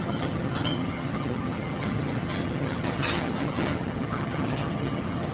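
Steady drone of a commercial kitchen's ventilation and equipment, with a few metallic clinks of a steel mixing bowl and utensils. The sharpest clink comes about three seconds in.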